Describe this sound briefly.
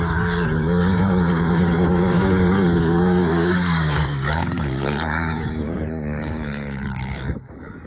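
Dirt bike engines revving and accelerating hard, the pitch rising and falling with the throttle.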